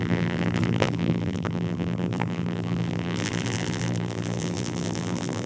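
Steady low outdoor rumble with a few faint clicks and rustles as a magnet-fishing rope is uncoiled and handled.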